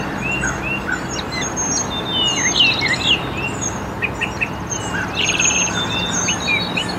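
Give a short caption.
Several songbirds singing and calling, with many short chirps and whistles overlapping throughout, over a faint steady low hum.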